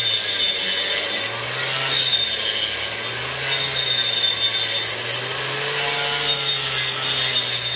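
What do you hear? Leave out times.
Angle grinder fitted with a dust-extraction shroud grinding down a concrete floor, its motor pitch repeatedly dipping and rising as it is pushed into the surface.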